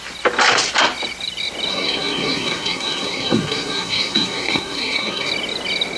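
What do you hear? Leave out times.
A few footsteps and knocks.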